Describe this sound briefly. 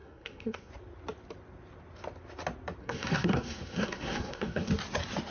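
Packaging being handled.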